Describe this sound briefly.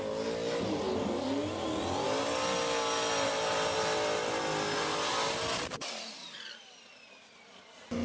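Drag-racing car engine revving at the starting line, its pitch sweeping up and down.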